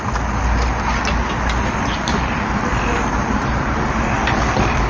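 A steady low rumble with a few sharp small clicks and taps over it. The loudest click comes nearly five seconds in.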